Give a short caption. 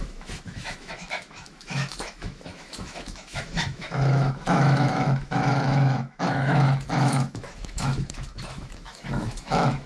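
Small dog growling in repeated bursts while tugging on a leash held in its mouth, in play.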